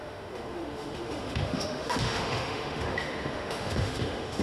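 Badminton rally: several sharp hits of rackets on a shuttlecock, the loudest about two seconds in, with short squeaks of players' shoes on the court mat.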